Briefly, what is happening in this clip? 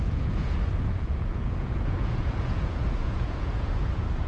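Car driving up a mountain road.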